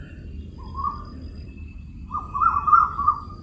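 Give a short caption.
Birds calling: short clear calls repeated in twos and threes, with fainter higher chirps between them, over a steady high hiss.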